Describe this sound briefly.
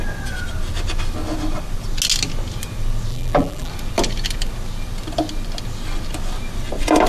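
Scattered light clicks and taps of a marker and a steel booster mounting plate against a car's sheet-metal firewall as the marker traces around the plate.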